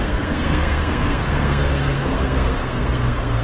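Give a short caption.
Motorcycle engine running under way, with wind and road noise over the bike-mounted microphones. The engine note slowly rises and falls as the speed changes.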